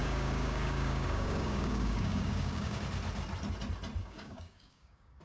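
Briggs & Stratton riding-mower engine running, changing pitch about two seconds in, then winding down and stopping about four and a half seconds in. A single sharp knock follows near the end.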